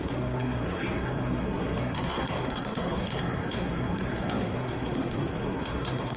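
Candy-coated chocolates clicking against a ceramic bowl and each other as small hands pick them out: a few scattered light clicks over a steady low hum.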